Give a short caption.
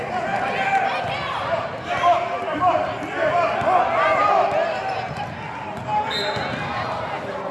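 A basketball being dribbled on a hardwood gym floor, with voices of players and spectators calling out over it.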